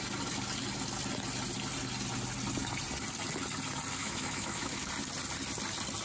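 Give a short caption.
Hot spring water running steadily through a stone channel.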